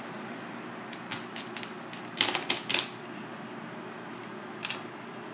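Kitchen knife chopping through a cooked mud crab's shell on a plastic cutting board: a quick run of sharp knocks and cracks starting about half a second in, loudest just before the middle, then one more knock about four and a half seconds in, over a steady background hum.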